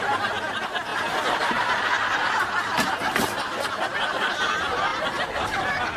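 Studio audience laughing steadily, many voices at once, in response to a comedy sketch's punchline.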